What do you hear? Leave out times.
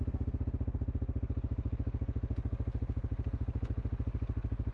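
Motor vehicle engine running.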